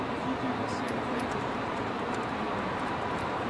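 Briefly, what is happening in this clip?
Steady background noise of a large indoor velodrome, with indistinct voices and a constant high hum.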